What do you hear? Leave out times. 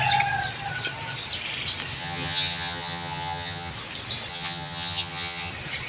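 A rooster crowing a few times in the background.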